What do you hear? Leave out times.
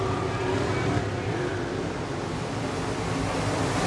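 A pack of IMCA Modified dirt-track race cars running at speed: a steady roar of many V8 engines that rises and falls a little as the cars come past.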